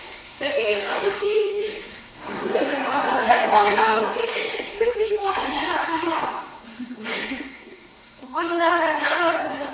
Quartier du Biéreau, Ottignies-Louvain-la-Neuve, Belgique - Playing football
Sunday afternoon, annoyed children play football in a huge hall with loud reverb.